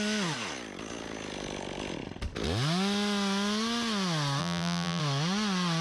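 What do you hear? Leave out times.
Two-stroke chainsaw cutting wood, revved to full throttle in about six runs, its pitch sagging and recovering under load during the cuts and falling back toward idle between them.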